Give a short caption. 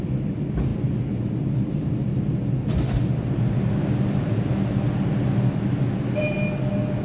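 Inside an R142 New York subway car running on the rails.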